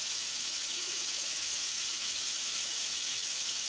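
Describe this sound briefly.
Beef fillet steak sizzling steadily as it fries in a pan of hot oil and margarine.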